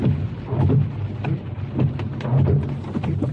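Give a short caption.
Rain tapping irregularly on a car's windshield and roof over the steady low hum of the car driving on wet road, heard from inside the cabin.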